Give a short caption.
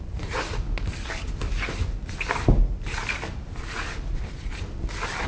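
Bare feet scuffing and shuffling on a wooden floor.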